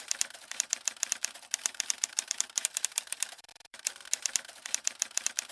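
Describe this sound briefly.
Rapid typing.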